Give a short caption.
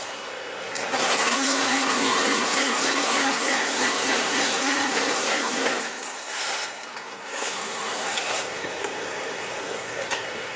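QTJ4-26A semi-automatic concrete block making machine running through a forming cycle.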